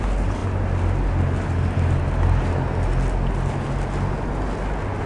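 Low, steady rumble of a motor vehicle engine running in street traffic.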